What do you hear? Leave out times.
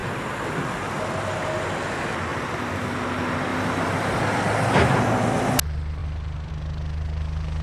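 Heavy log truck with a long empty HCT trailer combination driving past.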